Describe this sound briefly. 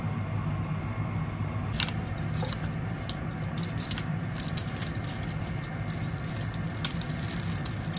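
A soft, freshly baked loaf of bread torn apart by hand, with light irregular crackling and rustling from the baking paper and foil under it. A low steady hum runs underneath.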